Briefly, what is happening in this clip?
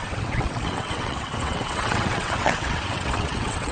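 Motorcycle engine running steadily while riding, a continuous low rumble with road noise.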